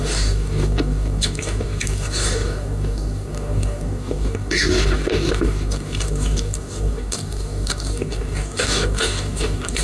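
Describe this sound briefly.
A person chewing a spicy rice-noodle salad and crunching raw vegetables, with many sharp, crisp bite and crunch clicks coming at irregular intervals.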